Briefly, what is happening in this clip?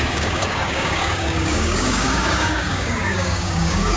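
International DT466 7.6-litre diesel engine running.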